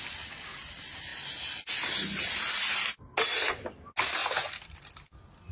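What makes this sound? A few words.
sizzling food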